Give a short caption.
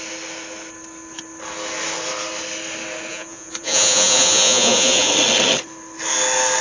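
Wood lathe turning a small piece of yew while a turning tool cuts it: a steady motor hum under the hiss of the cutting.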